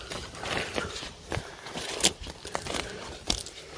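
Footsteps crunching across grass and twig-strewn ground, an irregular run of short crackles and snaps.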